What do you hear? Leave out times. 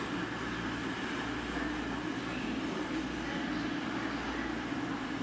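CrossCountry Voyager diesel multiple unit moving along a station platform, its underfloor diesel engines and running gear making a steady rumble.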